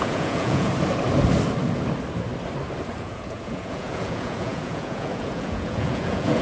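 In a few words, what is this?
ocean waves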